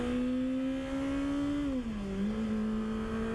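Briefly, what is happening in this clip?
2024 Kawasaki ZX-6R's inline-four engine under a rider, with wind noise.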